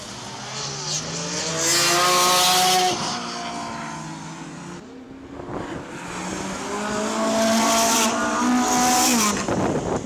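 Lotus Esprit Turbo sports car driven hard on a track at about 190 km/h. Its engine note rises as it approaches and is loudest about two to three seconds in, then drops away as it brakes for a corner. A second loud engine pass builds from about six seconds, peaks around eight to nine seconds and ends with a quick fall in pitch.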